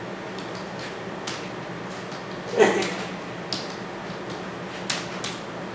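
Scattered keystrokes on a computer keyboard, single clicks roughly a second apart over a steady room hiss, with a louder short sound that falls in pitch about two and a half seconds in.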